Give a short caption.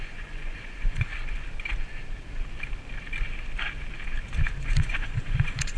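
Mountain bike rolling over a dirt singletrack: steady tyre rumble and wind noise.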